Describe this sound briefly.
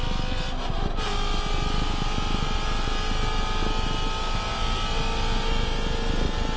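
Ford Mustang Shelby GT350's 5.2-litre flat-plane-crank V8 at full throttle, heard from inside the cabin.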